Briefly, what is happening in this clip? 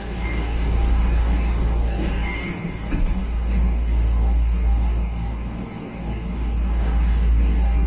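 Nagoya Municipal Subway 2000 series train running underground, heard from inside the car.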